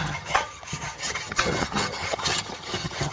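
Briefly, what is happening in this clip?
Metal point of a Duc hand push plow scraping and rasping through dry, crusted soil as it is pushed along, a rough continuous noise broken by many irregular crunches.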